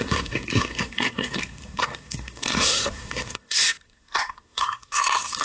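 Crunching and chewing on sauce-coated fried chicken, close to the microphone, for about four seconds. Then a short hiss and a couple of sharp clicks, and a drink is poured from a can into a cup near the end.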